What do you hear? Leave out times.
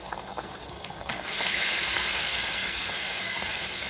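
Hot oil tempering with curry leaves sizzling as it hits a pot of liquid curry, the sizzle fading away.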